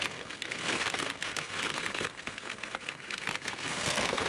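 Charcoal briquettes pouring out of their bag into a fire ring, a dense, continuous clatter of many small lumps knocking against one another as the bag is tipped and shaken.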